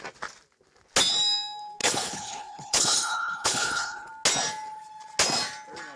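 Six pistol shots, a little under a second apart, each followed by the ringing clang of a hit steel target, the ring carrying on between shots.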